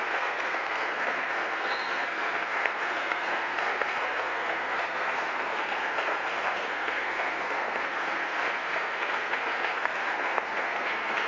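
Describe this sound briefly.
Large audience applauding, a steady unbroken ovation.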